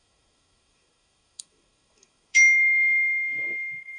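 A single bright ding about two and a half seconds in: one clear high tone that starts suddenly and rings on, fading away over about two seconds. A faint click comes about a second before it.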